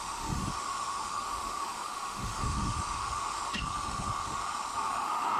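Steady steam hiss from the standing double Fairlie locomotive Merddin Emrys, growing louder near the end, with a single metallic clink about three and a half seconds in and irregular low rumbles underneath.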